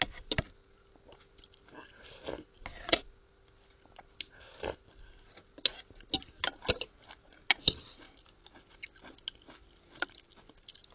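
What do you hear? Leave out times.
Close-up eating sounds.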